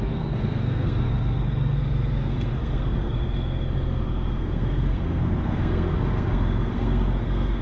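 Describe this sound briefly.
Freightliner Classic XL semi truck's Detroit Diesel 12.7 engine running steadily.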